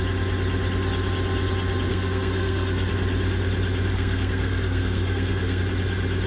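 Small helicopter's engine and rotor running steadily on the ground, a strong low hum with overtones that holds at an even level, heard from inside the doors-off cabin.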